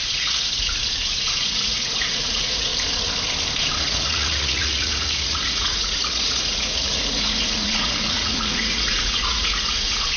I was fascinated with the sound of this water drain ever since I was a child. remember stopping there while being on a walk with my dad and listening. one of my favorite sounds.
16 October 2010, ~21:00